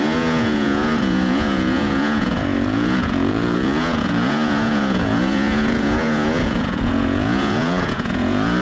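KTM 250 EXC two-stroke dirt bike engine revving up and down under load on a steep climb, its pitch rising and falling about once a second as the throttle is worked.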